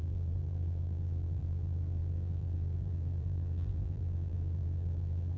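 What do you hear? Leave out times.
Fire engine's engine running steadily: a low, even rumble that does not change, with a few faint clicks over it.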